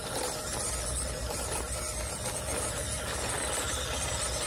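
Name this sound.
RC truck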